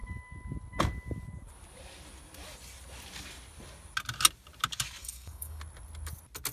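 Car keys jangling at the ignition as the driver goes to start the car: a quick run of light metallic clicks and rattles over the last three seconds or so. Before that there are a few soft thumps and a steady high tone that stops about one and a half seconds in.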